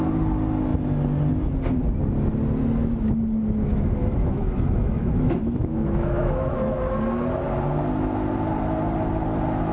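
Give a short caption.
Nissan 240SX (S13) drift car's engine heard from inside the cabin, revving hard on track.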